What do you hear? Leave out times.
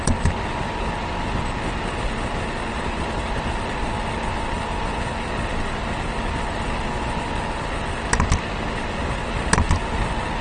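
Computer mouse clicking.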